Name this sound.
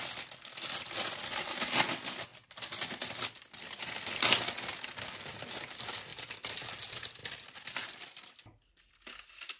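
plastic wrapping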